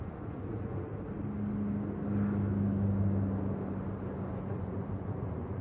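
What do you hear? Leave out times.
Fokker F-27 twin-turboprop airliner taxiing at a distance, its engines making a steady drone.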